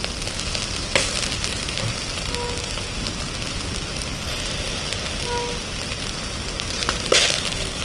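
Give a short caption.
Capelin grilling on a wire mesh over a charcoal shichirin.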